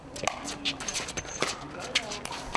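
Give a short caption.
Sharp pops of pickleball paddles striking plastic balls, many in an irregular scatter, with faint voices talking.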